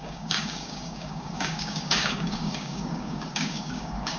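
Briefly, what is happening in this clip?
Small bonsai scissors snipping leaves off a lemon tree one at a time, leaving a bit of leaf stalk.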